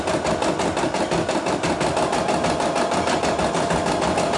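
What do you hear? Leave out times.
CNY E960 portable computerized embroidery machine stitching a design, its needle going in a fast, even rhythm.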